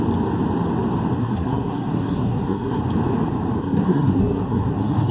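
Steady low rumble inside a parked truck's cab, with no sudden sounds.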